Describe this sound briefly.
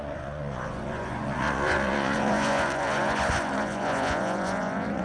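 Twin radial-engine propliner making a low pass.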